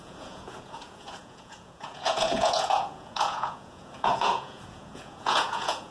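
A small clear plastic cup handled by hand: several short, irregular crinkling rustles and light clatters, beginning about two seconds in.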